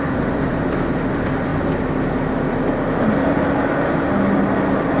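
Renault Premium truck's diesel engine running at low speed, heard from inside the cab as a steady drone with a low hum whose pitch shifts slightly a few seconds in.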